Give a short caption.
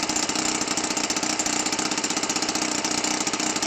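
Enya 90 4C four-stroke glow model airplane engine running at a steady speed with no muffler, its open exhaust loud, turning an APC 14x8 propeller. It has been tuned to run without the muffler and runs smoothly.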